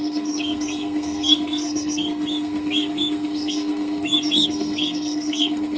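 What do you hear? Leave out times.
Chicks and a duckling peeping.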